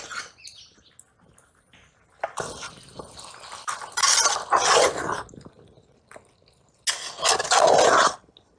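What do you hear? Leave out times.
Metal spatula stirring chunks of bottle gourd in a steel bowl, scraping and clinking against the metal as the wet pieces shift, in about six separate bouts.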